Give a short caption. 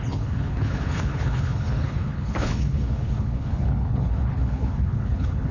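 Honda Civic SiR's 1.6-litre B16A DOHC VTEC four-cylinder idling steadily, heard from inside the cabin.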